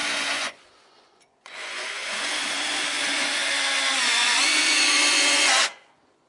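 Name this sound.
cordless drill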